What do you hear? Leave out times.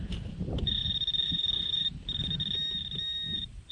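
Handheld metal-detecting pinpointer beeping as it is pushed into a plug of soil, signalling a metal target in the plug. It gives a quick run of about five short high-pitched beeps.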